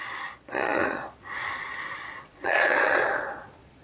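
A man sniffing a glass of cider twice through his nose to take in its aroma, the second sniff longer and louder.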